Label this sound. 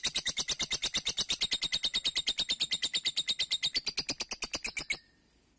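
lovebird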